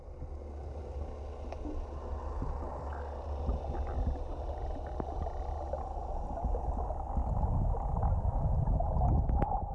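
Muffled underwater sound through a waterproof camera housing: a steady low rumble and wash of water with a few faint clicks, growing gradually louder.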